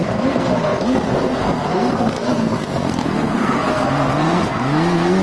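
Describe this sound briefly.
Toyota Celica GT-Four rally car's turbocharged four-cylinder engine revving hard on a tarmac stage. Its pitch rises and falls in several quick swoops as the throttle is blipped and lifted through the corners.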